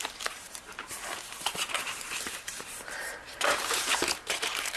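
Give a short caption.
White sheet wrapping rustling and crinkling as it is handled and pulled out of a cardboard camera box.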